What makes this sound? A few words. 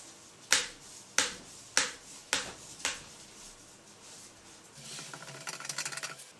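handling noise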